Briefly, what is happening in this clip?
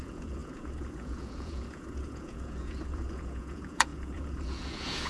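Steady low rumble of a truck.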